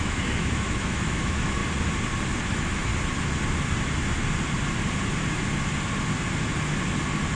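Steady rumble and hiss inside the cabin of an Airbus A380-800 taxiing, with no sudden events and a faint low hum in the background.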